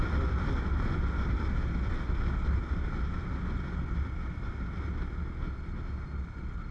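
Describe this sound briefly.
Suzuki Raider R150 Fi's single-cylinder four-stroke engine running at highway speed, under heavy wind rush on the camera.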